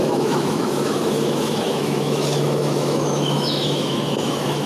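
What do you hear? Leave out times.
Forest ambience: a steady hum of insects.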